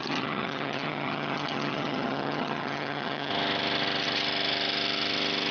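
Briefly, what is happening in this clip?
An engine running steadily at an even speed, a constant hum.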